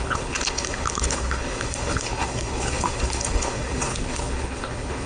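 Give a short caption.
Close-miked chewing and biting of a chocolate spoon: small wet mouth clicks and crunches over the steady low hum of a microphone with its gain turned up high.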